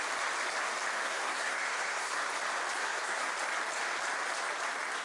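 A crowd applauding steadily, many people clapping at once, among them seated students in white gloves.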